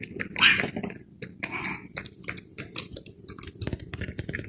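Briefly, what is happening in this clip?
Maltese puppy chewing and gnawing close to the microphone: a string of small clicks and crunches from its teeth.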